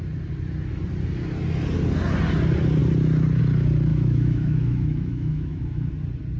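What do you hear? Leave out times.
An engine passing by.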